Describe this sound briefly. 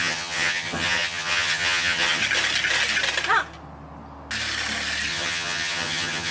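Electric hand-held whisk running in a glass bowl, whipping egg whites into meringue.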